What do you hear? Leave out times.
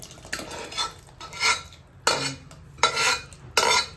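Aluminium pressure cooker and cookware clanking as cooked dal is poured and knocked out of the cooker into a pot of vegetables.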